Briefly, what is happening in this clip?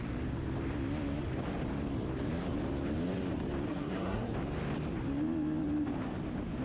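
Motocross bike engine being ridden hard, its revs climbing and falling over and over as the rider works the throttle and gears around the dirt track, heard up close from on the bike.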